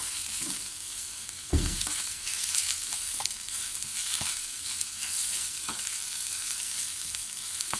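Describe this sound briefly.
Chopped onions and dry spices sizzling in mustard oil in a white-coated frying pan while being stirred and roasted with a wooden spatula.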